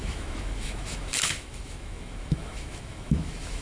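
A steel lid being put onto a kadhai of cooking potatoes: one brief scraping clatter about one and a half seconds in, then a couple of soft knocks, over a low steady hum.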